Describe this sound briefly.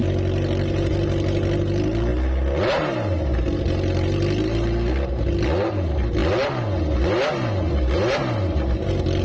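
2012 Kawasaki Z1000's 1043 cc inline-four running through an Akrapovic full-system megaphone exhaust, idling steadily.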